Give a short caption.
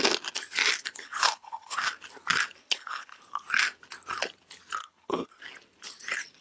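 Crunching and chewing of dry chunks of edible clay, with bites snapping off pieces.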